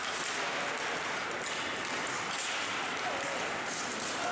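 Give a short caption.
Ice hockey game sound: indistinct voices of players and spectators shouting and talking, with skates scraping the ice and scattered knocks and thuds of pucks, sticks and bodies against the boards.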